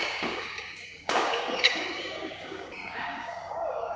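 Badminton rackets hitting a shuttlecock during a rally: two sharp strikes about a second apart, echoing in a large sports hall, followed shortly by a brief high click.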